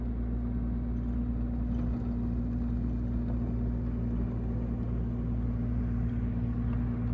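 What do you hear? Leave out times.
A 2008 New Holland E27.2C mini excavator's engine running steadily, its note shifting slightly as the machine works.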